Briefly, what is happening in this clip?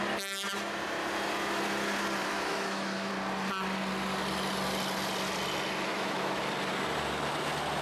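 A convoy of vintage Brockway heavy trucks passing close by at road speed, their engines running under load with tyre and road noise, and truck horns sounding in long steady blasts.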